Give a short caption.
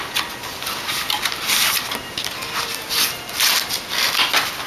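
Cardboard box and its packaging being opened and handled by hand.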